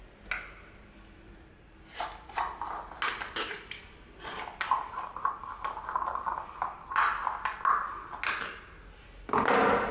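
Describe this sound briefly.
Metal shower-mixer fittings and chrome wall flanges being handled.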